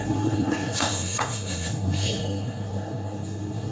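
Three light knocks of a spoon and dishes: one at the start, then two close together about a second in, over a faint steady hum.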